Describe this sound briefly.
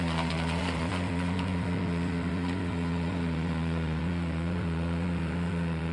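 Ventrac compact tractor's engine running steadily with its front rough-cut mower deck spinning, chopping through multiflora rose brush.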